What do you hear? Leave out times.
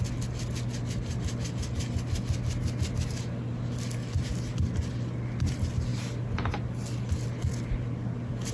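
Foam ink blending tool dabbing and rubbing distress ink onto paper through a cloud mask, in runs of quick soft taps and scuffs with short pauses between, and a few sharper clicks. A steady low hum runs underneath.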